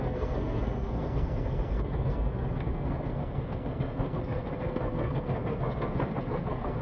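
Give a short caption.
Car wash equipment running: a steady, loud rumble and wash of noise.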